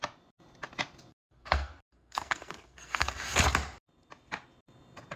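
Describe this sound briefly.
Foil squeeze pouches crinkling and tapping as they are dropped one at a time into a clear plastic bin: a run of separate taps and knocks, with a few longer, louder crinkles.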